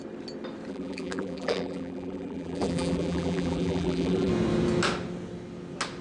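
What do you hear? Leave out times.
Steel clanks and knocks of tools and equipment on a drilling-rig floor, scattered throughout, over a steady hum of rig machinery that swells and eases several times.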